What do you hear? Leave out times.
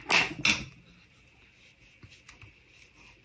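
Bone folder rubbed along a fold in card stock.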